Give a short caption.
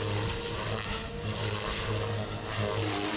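Compass Warp 360 electric RC helicopter flying with 3D rotor blades: a rotor and motor whine that keeps rising and falling in pitch and loudness as it manoeuvres.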